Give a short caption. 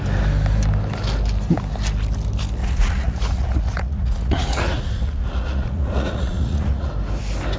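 A shovel blade pushed into mulch and soil around a plant clump, cutting through the roots: scattered scrapes and crunches, over a steady low rumble.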